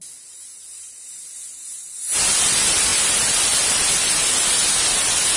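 Pressure cooker whistle: steam hisses softly from the weight valve, then about two seconds in the weight lifts and steam blasts out in a loud, steady rush. The whistle shows the cooker has reached pressure while the dal cooks.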